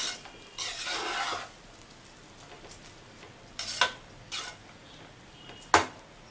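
A steel spatula stirring and scraping fried rice around a pot, two rasping strokes in the first two seconds. It then gives two sharp clicks against the pot, about four and six seconds in.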